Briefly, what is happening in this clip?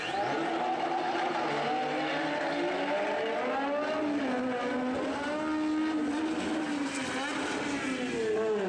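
Two import drag cars, a blue Honda CRX and a dark hatchback coupe, running roughly at the line.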